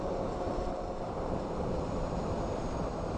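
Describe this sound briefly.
Motorcycle riding at a steady cruise: a 250cc inline-four engine running at an even note under heavy wind rush on the microphone, with road noise.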